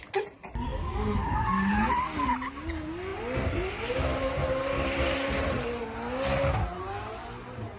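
Sports car drifting, starting about half a second in: the engine revs up and down over squealing tyres.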